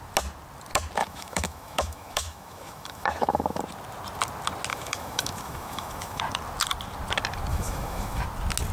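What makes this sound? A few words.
knocking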